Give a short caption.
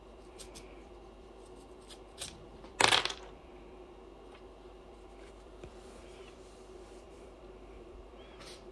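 Hair and flexi rods being handled: soft rustles and small clicks as foam flexi rods are unrolled and pulled out of curled locs.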